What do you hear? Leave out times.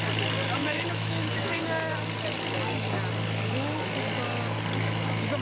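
A motor running steadily at idle: one unchanging low hum, with indistinct voices of people around it.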